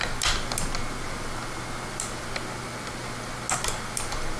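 Computer mouse and keyboard clicks: a scattered, irregular run of short, sharp clicks, about nine in all, over a faint steady low hum.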